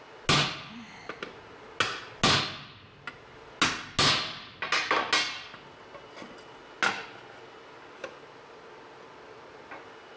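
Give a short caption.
A hammer striking a sheet-metal patch panel, which is being hammered down over the table edge. It lands irregular sharp blows in clusters, each ringing briefly.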